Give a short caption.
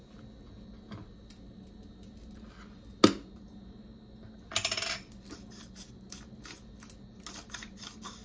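Spice grinder twisted by hand over food.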